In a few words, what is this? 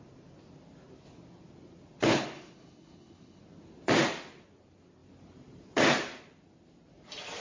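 baking pan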